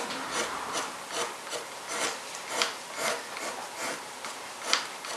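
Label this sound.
wood carving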